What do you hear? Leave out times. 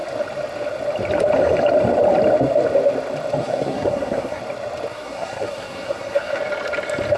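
Scuba divers breathing through their regulators underwater.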